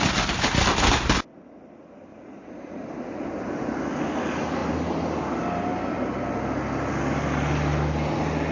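Fireworks stock exploding in a burning factory: a loud, rapid crackle of pops that cuts off about a second in. A steady low rumble with a droning hum then builds and holds.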